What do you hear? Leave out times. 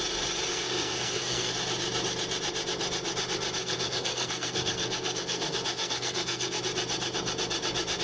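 A small imperial bench lathe runs steadily, with a low motor hum under a continuous scraping noise as the tool turns the lip off the edge of a cast iron cylinder cover spinning in the three-jaw chuck.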